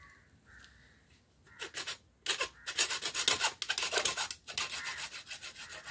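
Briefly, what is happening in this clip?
Hacksaw cutting a grey PVC pipe with quick back-and-forth strokes.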